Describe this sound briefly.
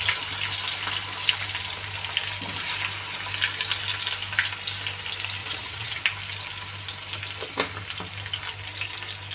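Stuffed bitter gourds frying in hot oil in an iron kadhai.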